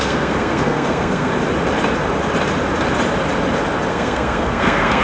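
British Rail Class 37 diesel locomotive running light engine past, with a steady engine drone and rail noise.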